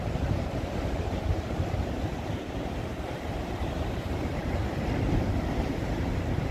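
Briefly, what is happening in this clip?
Heavy Pacific storm surf, 25- to 30-foot waves, crashing and churning over a rocky shore.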